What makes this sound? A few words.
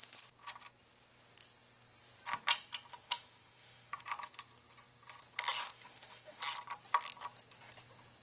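ratchet wrench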